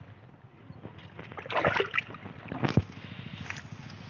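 Water splashing in a shallow tank of caught fish as a hand works among them, with a burst of sloshing about two seconds in and one sharp slap, the loudest sound, about a second later.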